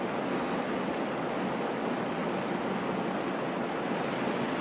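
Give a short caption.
Steady, even hiss of classroom room tone, with no other event standing out.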